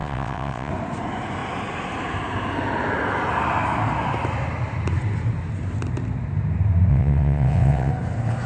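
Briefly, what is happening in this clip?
Outdoor road traffic.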